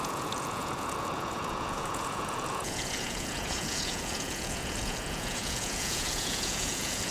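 Surfperch fillets coated in cornstarch frying in hot vegetable oil in a small pan: a steady hissing sizzle that turns brighter about two and a half seconds in.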